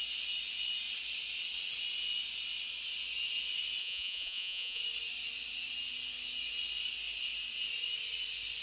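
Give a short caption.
Syma S110G micro RC helicopter in flight, its small electric rotor motors giving a steady high-pitched whine that rises and dips slightly in pitch as the throttle changes.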